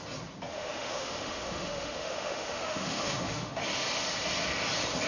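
CNC thermal cutting machine cutting a mild steel sheet: a steady hiss from the cut and its gas jet. It dips briefly about three and a half seconds in as the cut pauses, then resumes.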